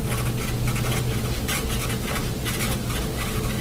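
A felt-tip marker writing on paper, a quick run of faint strokes of the tip across the sheet as a short phrase is written out, over a steady low hum.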